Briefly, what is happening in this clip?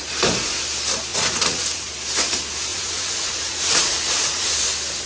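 Plastic masking sheeting and tape crinkling and rustling in irregular crackles as they are pulled off a freshly painted truck front end, over a steady low hum.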